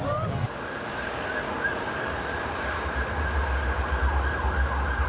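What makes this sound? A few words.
street traffic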